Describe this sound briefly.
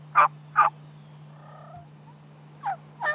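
Wild turkey yelping.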